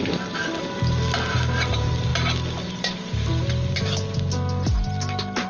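Sliced garlic and red chili sizzling in hot oil in a wok, a dense crackle with sharp spattering pops throughout, as they sweat at the start of a stir-fry.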